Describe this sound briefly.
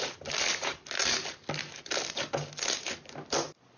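Thick green slime being squeezed, kneaded and pressed through a wire grid by hand, giving runs of wet crackling and popping, broken by short pauses.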